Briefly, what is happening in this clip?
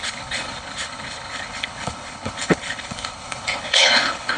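Paintbrush dabbing and scrubbing watercolour paint onto paper.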